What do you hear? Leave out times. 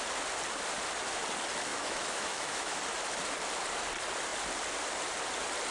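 West Gallatin River flowing, a steady rush of moving water.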